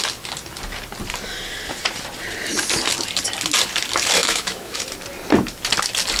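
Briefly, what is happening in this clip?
A trading card pack's wrapper crinkling and tearing as it is ripped open and the cards handled, in an irregular run of crackles.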